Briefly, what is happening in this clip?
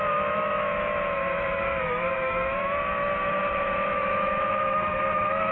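DJI FPV drone's motors and propellers whining steadily in flight, the pitch wavering slightly with throttle.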